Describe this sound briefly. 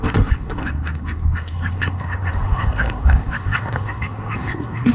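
A few short animal calls.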